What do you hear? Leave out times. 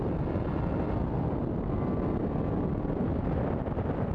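Honda Hornet 600's inline-four engine running at high speed, largely buried under loud wind rush over the camera microphone.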